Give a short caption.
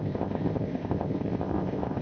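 Passenger train pulling out of a station, heard from on board.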